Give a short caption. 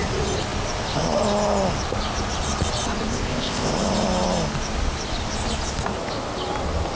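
Maltese dog snoring in its sleep.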